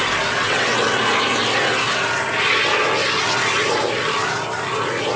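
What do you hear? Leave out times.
Aerosol can of Sika Boom expanding polyurethane foam hissing steadily as foam is sprayed out through its nozzle in a continuous bead.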